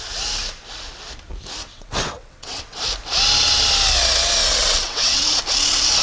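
Cordless drill with a twist bit boring a dowel hole into a piece of wood, starting and stopping a few times at first, then running steadily with a high whine for several seconds before it stops near the end.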